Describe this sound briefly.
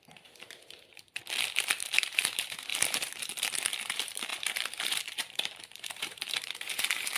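A foil-lined plastic snack wrapper crinkling and tearing as it is pulled open by hand.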